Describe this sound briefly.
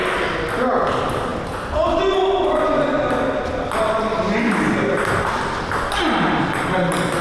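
Table tennis ball clicking off rubber paddles and the table in repeated rallies, with irregular gaps between points.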